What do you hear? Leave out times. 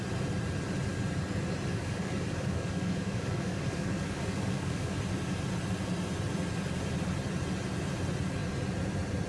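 Steady low rumble of a car's engine and tyres on the road, heard from inside the moving car's cabin, with a faint steady high-pitched tone over it.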